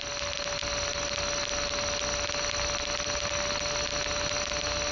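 Crackling static with a steady mid-pitched tone over the light aircraft's headset or intercom audio, irregular sharp clicks several times a second over a faint low background.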